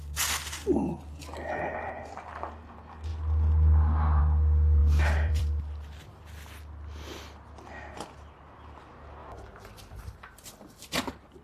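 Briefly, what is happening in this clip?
Water splashing and dripping as a gloved hand moves quartz crystal plates around in a drum of water, with frequent short knocks and splashes.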